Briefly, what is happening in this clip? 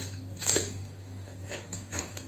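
Close-up eating sounds: small wet mouth clicks and chewing.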